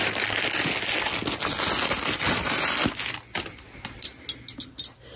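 Packaging crinkling and tearing as a new clutch spring is unwrapped, followed by a few sharp clicks near the end.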